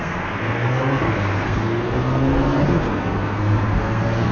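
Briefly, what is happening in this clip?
Road traffic: cars passing on a nearby street, a steady rush of tyre and engine noise with engine notes rising and falling.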